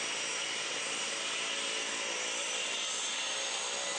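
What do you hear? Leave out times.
Cessna 208 Caravan's single PT6A turboprop engine running as the aircraft taxis: a steady, loud turbine whine over a propeller drone.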